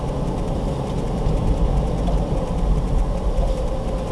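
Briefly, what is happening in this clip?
Car on the move: steady low engine and road rumble with a faint steady hum over it.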